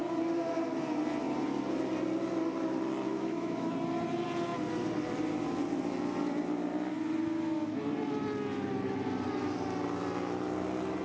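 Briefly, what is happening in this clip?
Several racing superbike engines running at high revs together, their pitch rising and falling without a break.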